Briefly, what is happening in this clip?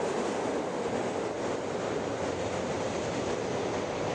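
CTA 'L' rapid transit train passing overhead on a steel elevated structure: loud, steady noise of the cars' wheels on the rails.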